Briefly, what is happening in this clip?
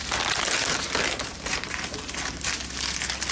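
Plastic zip-lock bags crinkling as they are handled: small bags of diamond-painting crystals being gathered and packed into a larger zip-lock bag.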